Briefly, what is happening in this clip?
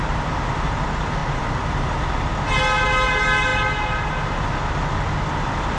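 Steady low hum of an idling coach bus's diesel engine.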